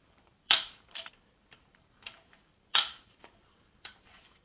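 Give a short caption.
Hand ratchet clicking in short runs and metal tools clinking as bolts are undone on an engine.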